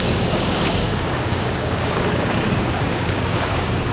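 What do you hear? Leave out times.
Harbour ambience: the steady low hum of a boat engine over wind and water noise.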